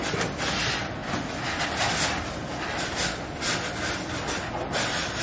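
Cardboard and paper packaging being rustled and scraped by hand while items are dug out of an opened iMac box: an uneven run of rubs, crinkles and small knocks.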